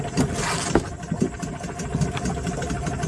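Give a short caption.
Engine running steadily at an even speed, with a few short knocks and rattles over it.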